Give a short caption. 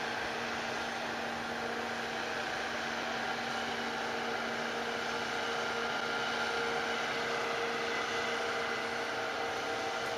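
Wind buffeting the microphone with a few pops.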